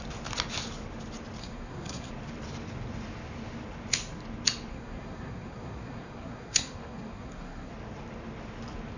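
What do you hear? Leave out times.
Scattered sharp clicks and snips from small objects being handled, over a steady low hum.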